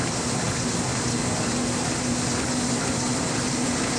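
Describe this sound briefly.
Heidelberg Printmaster PM 46-2 two-colour sheet-fed offset press running steadily: a constant hum under a dense, even mechanical whirr.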